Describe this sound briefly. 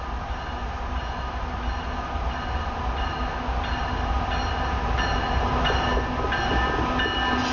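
BNSF diesel-hauled double-stack freight train approaching and passing on a curve. The locomotives' engines get louder as they draw near.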